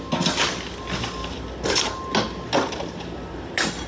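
Irregular knocks and clatters, about half a dozen in four seconds, the loudest right at the start.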